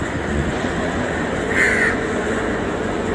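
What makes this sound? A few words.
crow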